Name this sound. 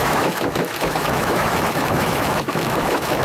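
thunderstorm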